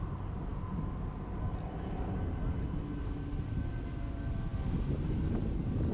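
City street noise heard from a moving bicycle: a steady, loud low rumble of traffic and wind, with no single event standing out.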